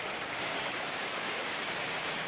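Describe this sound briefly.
Steady market hubbub: a dense, even wash of noise with indistinct voices blended into it.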